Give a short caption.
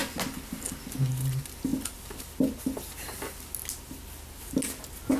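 Trading cards being handled and set down on a table: scattered light clicks and taps.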